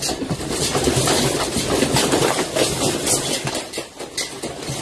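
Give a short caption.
A room shaken by a strong earthquake.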